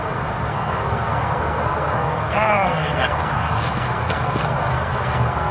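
Open-air field ambience with a steady low rumble, like wind on the microphone. A short voiced shout comes about two and a half seconds in.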